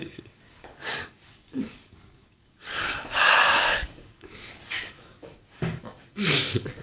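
A man making breathy, hissing mouth sounds in imitation of drums while air-drumming: a string of short puffs and snorts, with a loud cymbal-like hiss lasting under a second near the middle and another strong burst near the end.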